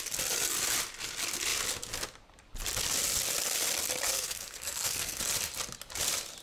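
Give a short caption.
Electric hand mixer whipping cream.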